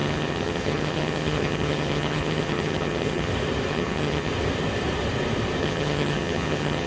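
Chicken stewing in coconut milk at a boil in a frying pan, giving a steady, even low rushing and bubbling.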